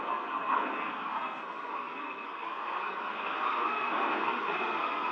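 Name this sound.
jet engine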